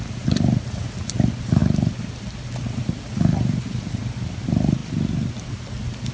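Sleeping domestic cat purring faintly, a low rumble that swells with each breath about every second to second and a half.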